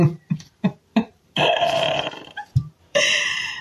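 A woman laughing: a few quick, short bursts of laughter, then two longer breathy, wheezing laughs.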